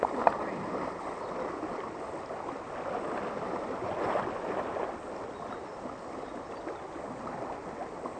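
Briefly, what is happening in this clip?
Shallow river current rushing and splashing close by, swelling and easing. A few short sharp clicks sound over it.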